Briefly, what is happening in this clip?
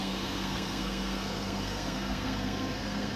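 Hyundai HX220AL excavator's diesel engine running steadily.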